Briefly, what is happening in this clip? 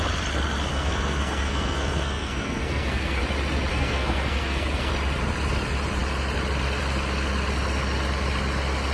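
Allis-Chalmers 7030 tractor's diesel engine running steadily under load while it pulls a John Deere 566 round baler through the windrows, a constant low rumble.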